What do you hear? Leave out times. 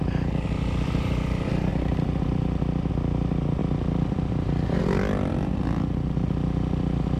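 Off-road vehicle engine running on a trail ride.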